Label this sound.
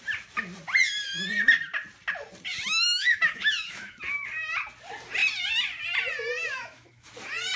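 baby laughter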